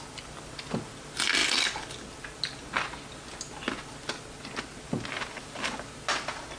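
Close-miked eating: food being chewed and crunched, with scattered light clicks of chopsticks against bowls and plates. The loudest sound is a longer crunch about a second in.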